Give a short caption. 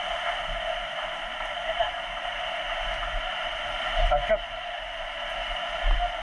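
Muffled, indistinct voices over a steady hiss, with low knocks and bumps throughout.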